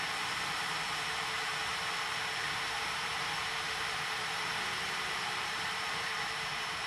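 Hardinge HLV-H toolroom lathe running steadily while turning a small part, a constant whirring hiss with a faint steady hum underneath as the tool cuts and throws off curling chips.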